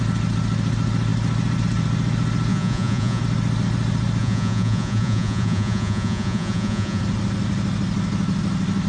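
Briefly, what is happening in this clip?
1970 Chevrolet Camaro engine cold-started: two short cranking tries don't keep it running.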